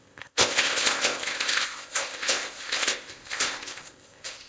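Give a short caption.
A sheet of paper being crumpled and torn in several noisy bursts.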